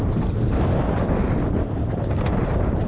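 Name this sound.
wind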